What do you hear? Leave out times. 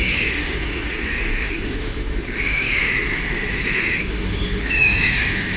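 Tracks of a radio-controlled Caterpillar D6T model bulldozer squealing in short, irregular bursts as it crawls and pushes sand, over a steady low hum from its drive.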